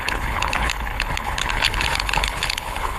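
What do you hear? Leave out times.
Mountain bike ridden over a loose gravel track, picked up by a camera mounted on the bike. A steady rumble of wind and tyres runs throughout, with constant rattling and small jolts from the rough surface.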